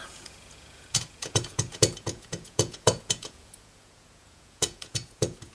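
Light clicks and taps of a clear acrylic stamp block being handled on the work surface, a quick run of about ten in two and a half seconds, then a few more near the end.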